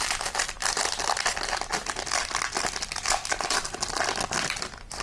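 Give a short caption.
Foil wrapper of a 2020-21 O-Pee-Chee Platinum hockey card pack being torn open and crumpled by hand.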